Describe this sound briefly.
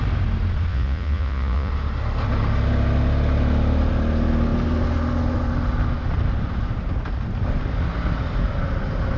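BMW F800GS's 798 cc parallel-twin engine with its original exhaust, heard from the saddle while riding. The engine note rises and falls with the throttle.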